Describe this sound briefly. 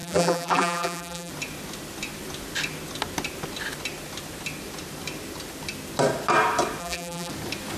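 Vintage Junghans mechanical alarm clock ticking steadily.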